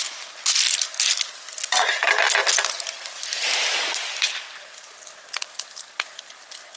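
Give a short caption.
Plastic baggie crinkling and rustling in short bursts as cod tongues are shaken in fish-crisp coating.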